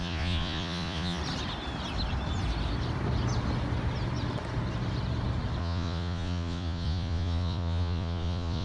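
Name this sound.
outdoor ambience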